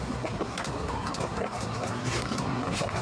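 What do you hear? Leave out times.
Skateboard wheels rolling on a concrete sidewalk, with frequent sharp clacks as they cross the pavement joints and cracks.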